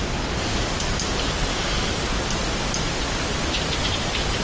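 A few faint, scattered clicks of a computer mouse and keyboard as settings are entered, over a steady low hiss.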